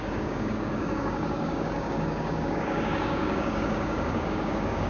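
New Holland 675E backhoe loader's diesel engine running steadily, a loud, even drone.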